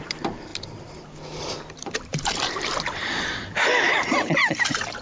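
Water splashing and trickling at the side of a jon boat as a blue catfish is released back over the gunwale. A few sharp handling clicks come near the start, and a brief vocal exclamation from the angler comes about four seconds in.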